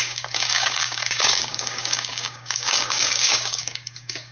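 Trading card pack wrapper crinkling and being torn open, with sharper rips about a second and a half and three and a half seconds in.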